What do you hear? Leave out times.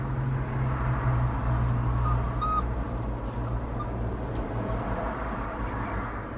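Car engine idling steadily, a low even hum heard from inside the cabin.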